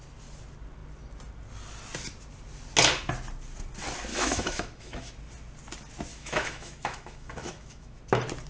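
A cardboard power-supply box being handled and opened on a wooden desk: a knock about three seconds in, then cardboard scraping and rubbing as the lid slides off, with a few lighter knocks and another sharp knock near the end.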